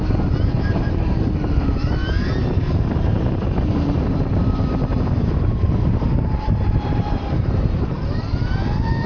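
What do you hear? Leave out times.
Stark Varg electric dirt bike's motor whining, its pitch repeatedly rising and falling with the throttle, over heavy wind rumble on the microphone.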